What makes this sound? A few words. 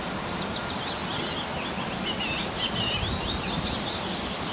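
songbird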